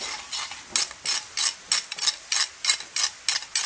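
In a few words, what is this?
spoon stirring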